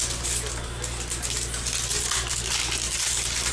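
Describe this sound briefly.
Foil wrapper of a Topps Chrome baseball card pack crinkling and tearing as it is ripped open by hand, in irregular crackles, over a steady low hum.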